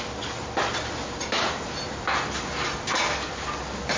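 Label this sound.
ladder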